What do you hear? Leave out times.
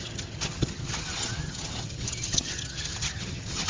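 Dry sand-cement clumps crunching and crumbling in bare hands, with sharp crackles as pieces break and gritty dust pouring and pattering down.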